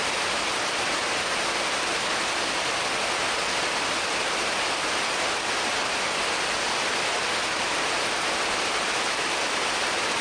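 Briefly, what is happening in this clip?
Heavy rain falling steadily on the leaves of mango, papaya and other trees, an even, unbroken hiss.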